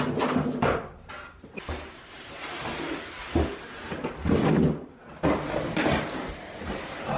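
Heavy flat-packed cardboard cartons of a storage rack being hauled and laid down on the floor: cardboard scraping and sliding, with several dull knocks as the boxes are set down.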